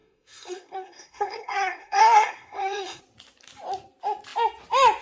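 Toddler laughing, a run of short repeated laughs that starts about half a second in.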